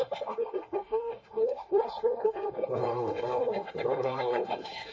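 A group of spotted hyenas calling at once: rapid, overlapping high calls that rise and fall in pitch, thickening between about three and four and a half seconds in, with low growling underneath. It is the sound of the clan squabbling as males mob a female.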